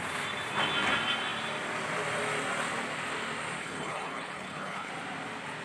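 Road traffic noise: the steady rush of a passing vehicle, swelling about a second in and slowly fading.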